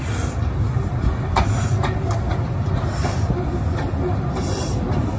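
Steam train running along the track: a steady low rumble, a few sharp clicks of wheels over rail joints about two seconds in, and hiss now and then.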